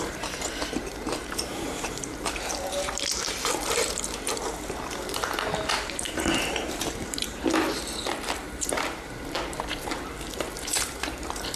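Close-miked eating sounds of people eating chicken wings: wet chewing and mouth smacks, with scattered small clicks at irregular moments.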